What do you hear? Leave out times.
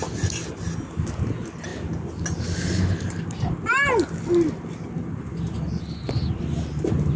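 Sharpening stone rubbed in runs of quick strokes along the edges of a steel sheep-shearing comb, taking the burrs off after grinding, with short pauses between runs.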